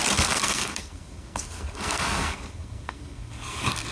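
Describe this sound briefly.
Tissue paper rustling and crinkling in irregular bursts as it is unfolded from around a pair of trainers in a cardboard shoebox, with a few sharp knocks of the box among them.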